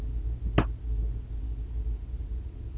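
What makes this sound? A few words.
camera connector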